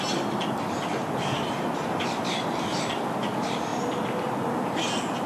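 Backyard birds calling: an irregular string of short calls, a couple each second, over a steady background noise.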